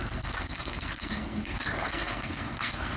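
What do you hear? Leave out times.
Red foil wrapper of a chocolate candy being unwrapped by hand: faint, scattered crinkles and small crackles.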